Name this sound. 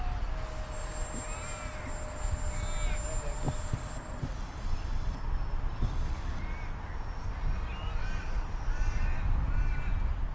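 ducted fan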